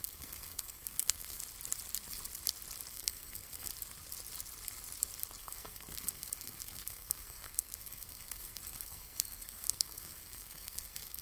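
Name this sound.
crackling noise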